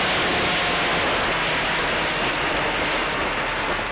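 Onboard an RC model jet low over the ground: a loud, steady rush of air across the onboard camera's microphone, with the motor's whine faint underneath, the motor throttled back for landing.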